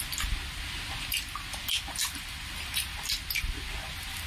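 Close-miked wet eating sounds: chewing and lip smacks, with fingers squishing soft, saucy food, heard as a scatter of short separate clicks and smacks.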